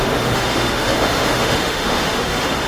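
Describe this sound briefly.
Yamaha NMAX scooter's single-cylinder engine running at cruising speed, with wind and road noise on the bike-mounted microphone.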